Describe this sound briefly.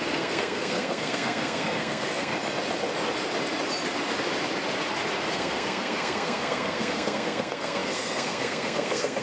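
Double-stack intermodal freight train rolling past close by: the steady, continuous noise of its cars' wheels running over the rails.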